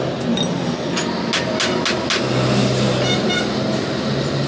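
Four quick, sharp metallic taps about a quarter second apart, a small hammer striking metal on a work block, over a steady background rumble.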